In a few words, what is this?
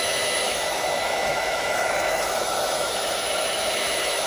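heat gun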